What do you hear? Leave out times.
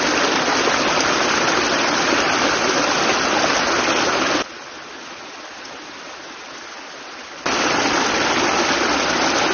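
A small stream running, a steady rush of water.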